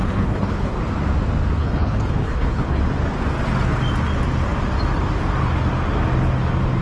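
Road traffic: car and minibus engines running and tyres passing close by on a busy multi-lane city street, a steady low hum with no break.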